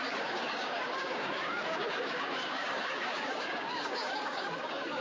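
Studio audience laughing, a steady wash of many voices that goes on without a break.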